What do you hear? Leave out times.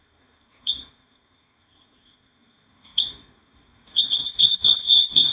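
Caged European goldfinch calling.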